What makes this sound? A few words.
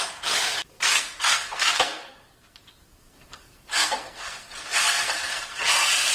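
ratchet wrench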